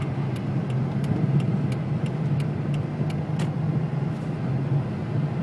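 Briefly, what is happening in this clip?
Car driving on a snow-covered, icy road, heard from inside the cabin: a steady low rumble of engine and tyres.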